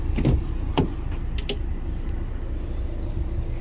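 Door of a 2015 Cadillac ATS Coupe being opened: two sharp clicks from the handle and latch about half a second and a second in, then a couple of fainter clicks, over a steady low hum.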